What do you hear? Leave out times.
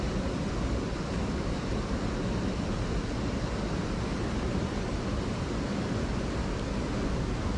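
Rushing water of a mountain stream, a loud, steady wash of flowing water with no pauses.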